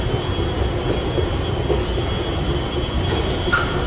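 Subway station ambience: a steady low rumble with a faint constant high whine above it, and one short sharp click near the end.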